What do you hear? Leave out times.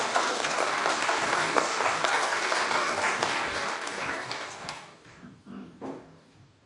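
A small congregation applauding.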